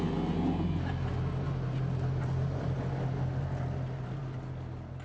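Late model stock car's V8 engine running steadily at a low idle in the pits, a loud deep hum. It fades out near the end.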